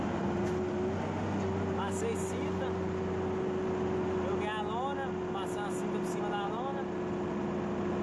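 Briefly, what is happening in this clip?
Six-cylinder diesel engine of a Mercedes-Benz 1113 truck running at road speed, heard from inside the cab.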